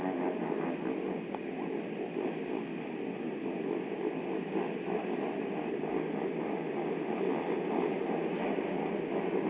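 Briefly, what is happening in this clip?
A group of speedway motorcycles' single-cylinder 500 cc engines running and revving across the track, blending into a steady rumble that grows slowly louder.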